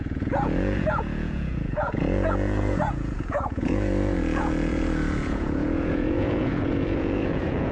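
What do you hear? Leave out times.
Dirt bike engine running while it is ridden along a trail.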